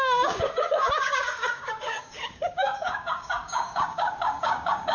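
A woman laughing hard in a long run of quick 'ha-ha' bursts, about three or four a second. Just at the start, the drawn-out end of a shouted birthday greeting trails off.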